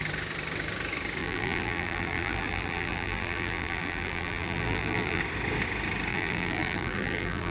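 Sonalika tractor engine running steadily under load as it drives a Samrat thresher through its power take-off. The engine's drone and the thresher's rattle blend into one continuous machine sound with a fast low pulse.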